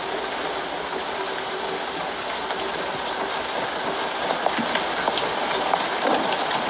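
Steady low-level background noise from a film soundtrack played through a speaker, with a few light knocks in the last three seconds.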